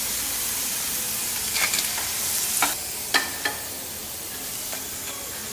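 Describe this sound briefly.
Hot oil sizzling steadily in a kadai as deep-fried ivy gourd strips are lifted out with a metal slotted spoon; the sizzle slowly dies down. Several sharp metal clicks and taps of the spoon against the pan and plate.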